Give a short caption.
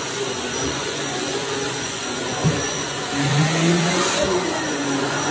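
Shark lift-away upright vacuum running on carpeted stairs on its hard-floor setting: a steady motor whine and airflow rush whose pitch wavers as the head is pushed. The suction grips the carpet so hard the head can barely be moved.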